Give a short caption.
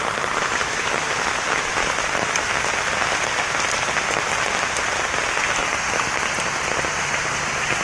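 Steady rain falling on leaves and wet ground, with scattered close drop taps.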